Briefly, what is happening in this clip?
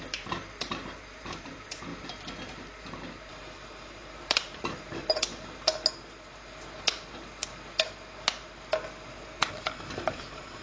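Chocolate pieces and a wooden spoon clinking against a glass bowl set over a saucepan as a bain-marie.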